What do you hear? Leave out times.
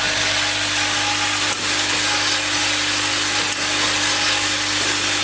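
Vibratory bowl feeders of a filling, plugging and capping machine running steadily: a constant loud mechanical buzz with caps rattling round the spiral tracks, and a steady hum underneath.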